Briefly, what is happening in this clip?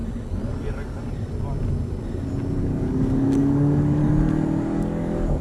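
Volkswagen Golf VII GTI's 2.0-litre turbocharged four-cylinder heard from inside the cabin under hard acceleration on track. Its note climbs steadily and drops back at each shift of the DSG gearbox, over steady road and wind noise.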